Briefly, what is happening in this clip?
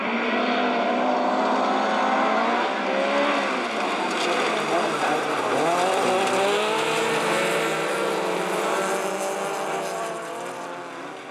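A pack of dirt-track race cars accelerating hard from a standing start, several engines revving together at once.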